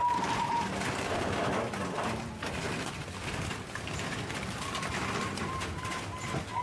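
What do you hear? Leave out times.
Zebra doves (perkutut) singing in aviary cages: rapid runs of short, staccato cooing notes at a steady pitch.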